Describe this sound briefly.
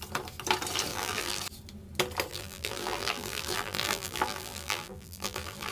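Blocks of gym chalk crushed and crumbled by hand.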